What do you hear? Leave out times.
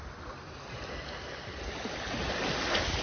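Small sea waves breaking and washing up on a sandy shore, with wind buffeting the microphone at times.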